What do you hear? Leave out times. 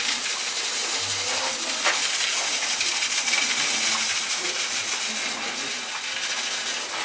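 Fine dirt hissing steadily as it is shaken through an old mesh colander and sprinkles onto the diorama base, with a few faint ticks.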